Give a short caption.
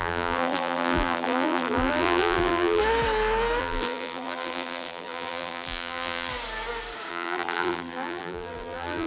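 Drift kart's engine revving up and down over and over as it slides through the turns.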